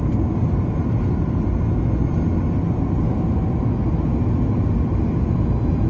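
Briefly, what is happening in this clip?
Steady in-cabin noise of a Boeing 737 MAX 9 on approach, heard from a window seat beside the wing: a deep, even rush of airflow and CFM LEAP-1B turbofan noise, with faint thin whining tones above it.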